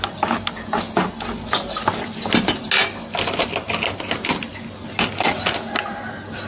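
A spoon stirring thick batter in a metal bowl, knocking and scraping against the bowl in a run of irregular clicks. The sharpest knock comes a little past two and a half seconds in.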